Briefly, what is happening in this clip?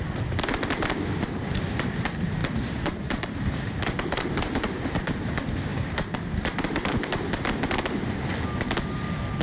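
Fireworks display: aerial shells bursting overhead with dense, rapid crackling and banging that never lets up.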